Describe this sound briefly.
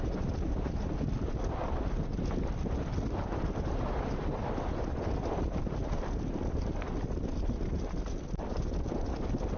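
Wind buffeting a camera microphone: a loud, even rushing rumble with no clear pitch.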